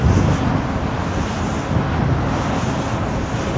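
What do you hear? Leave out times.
A large Caterpillar hydraulic excavator's diesel engine running steadily under load while its bucket digs and scrapes through broken rock.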